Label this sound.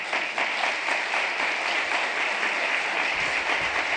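audience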